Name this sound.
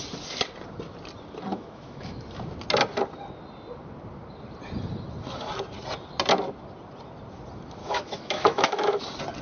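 track saw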